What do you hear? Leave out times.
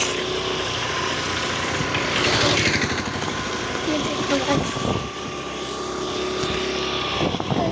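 A motor vehicle's engine running steadily on the move, its hum holding one pitch with slight rises and falls, with wind buffeting the microphone.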